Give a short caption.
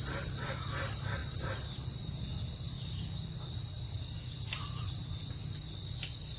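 Insects chirring in a steady, unbroken high-pitched drone, with faint scattered lower sounds beneath.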